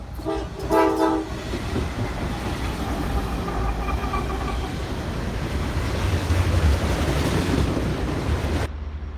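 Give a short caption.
Norfolk Southern diesel freight locomotives approaching and passing with an intermodal train. The horn gives short blasts.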